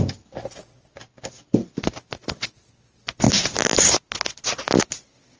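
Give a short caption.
Handling noise.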